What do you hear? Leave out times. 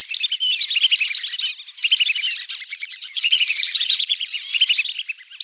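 A flock of whistling ducks (belibis) calling together: many high, falling whistles overlapping almost without pause.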